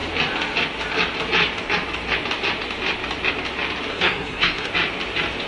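A plastic edge cover being pressed and snapped onto its base channel along a countertop edge: a quick, irregular run of clicks, several a second, over the steady hiss of a tap running into a stainless steel sink. Both cut off sharply near the end.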